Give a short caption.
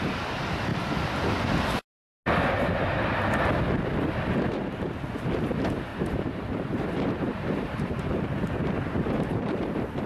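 Jet airliner engines running, a steady roar with a faint high whine, mixed with wind buffeting the microphone.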